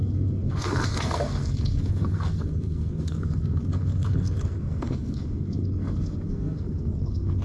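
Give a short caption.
Steady low hum of a bass boat's bow-mounted trolling motor, with water lapping at the hull and scattered light clicks.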